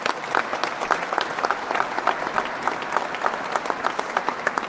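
A group applauding, many hands clapping steadily, with a run of louder, sharp claps from someone close by standing out.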